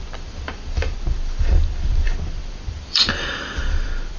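A few faint small clicks, then one sharp clink about three seconds in that rings briefly in several tones.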